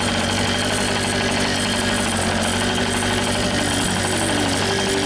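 Modded Yamaha QT50 moped's 49 cc two-stroke single-cylinder engine idling steadily.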